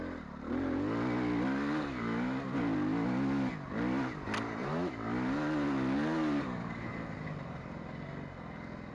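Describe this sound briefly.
TM Racing EN 250 F enduro motorcycle's single-cylinder four-stroke engine being ridden hard, its pitch rising and dropping again and again as the throttle is opened and closed, with about a dozen loud surges.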